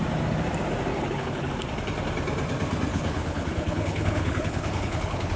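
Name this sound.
motor vehicle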